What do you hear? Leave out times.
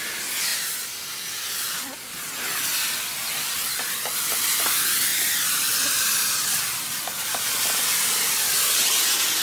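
Handheld thermal insect fogger hissing steadily as it puts out a cloud of fog, dipping and swelling as it is carried around.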